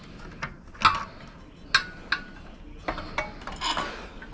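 Metal tools and parts clinking and tapping under hand work: a few sharp separate clicks, with a short scraping rub about three seconds in.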